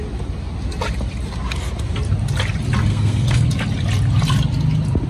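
Liquid trickling and splashing, with many small sharp clicks scattered throughout.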